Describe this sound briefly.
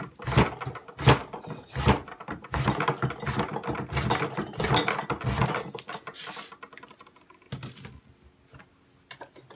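Spokeshave shaving a wooden mallet handle held in a bench vise.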